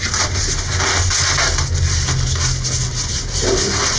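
Thin embossed paper wrap being pre-rolled by hand against a cutting mat: soft rustling and rubbing of the paper, loudest about a second in and again briefly near the end.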